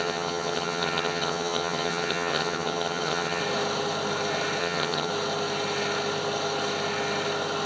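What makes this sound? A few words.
aquarium equipment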